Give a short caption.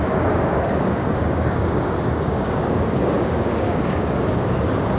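Empty covered hopper wagons of a grain freight train rolling past: a steady rumble of steel wheels on the rails, with a few faint short squeals from the wheels now and then.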